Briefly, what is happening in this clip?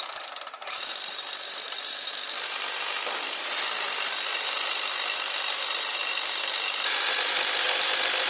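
Electric hammer drill boring a hole into concrete: a few light taps.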